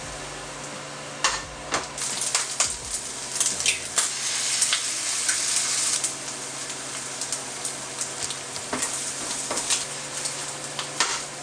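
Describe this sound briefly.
Bột chiên (pieces of rice-flour cake with egg) sizzling in oil in a nonstick frying pan as it is stirred, with frequent clicks and scrapes of the utensil against the pan.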